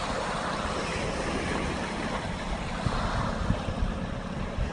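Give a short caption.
Six-wheeled amphibious vehicle's engine running as it drives through the shallows, with waves washing on the shore and wind buffeting the microphone.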